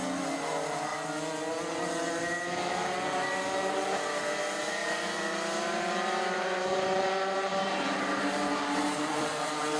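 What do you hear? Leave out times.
Several two-stroke racing kart engines at high revs, their overlapping pitches rising as the karts accelerate.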